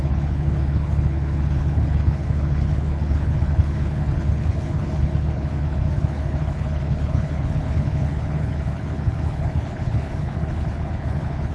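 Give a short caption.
Interior sound of a Volvo B7RLE single-decker bus cruising on the open road: the 7-litre straight-six diesel droning steadily under a haze of tyre and road noise.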